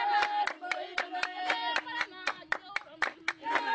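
Himba women singing together while clapping their hands in a steady rhythm, about four claps a second. The singing thins out in the middle, leaving mostly the clapping, and swells again near the end.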